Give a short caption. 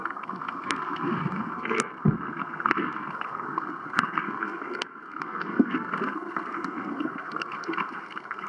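Underwater ambience heard through a submerged camera: a steady, muffled wash of moving water.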